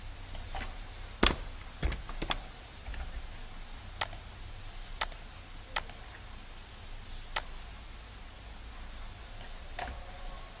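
Computer keyboard key presses and mouse clicks: about a dozen sharp, separate clicks at an uneven pace, over a low steady hum.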